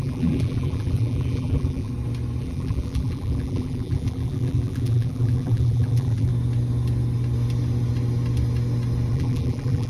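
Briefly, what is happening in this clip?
Coleman Evcon gas furnace running steadily with its burner lit, a constant low hum with no change in pitch or level.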